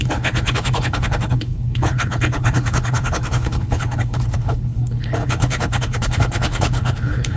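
A coin scraping the latex coating off a paper scratch-off lottery ticket in quick, repeated strokes, with short pauses about two and five seconds in.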